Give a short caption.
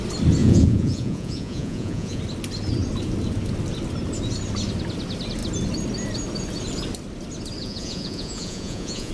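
Small birds chirping and trilling in quick short phrases over a steady low rushing noise.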